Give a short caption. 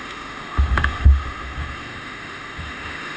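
CFMoto CF500 ATV's single-cylinder engine running steadily under way.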